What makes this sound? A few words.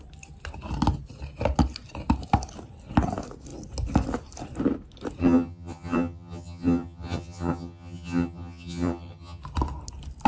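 chewing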